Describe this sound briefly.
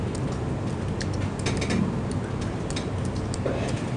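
Typing on a laptop keyboard: irregular, scattered key clicks over a steady low hum.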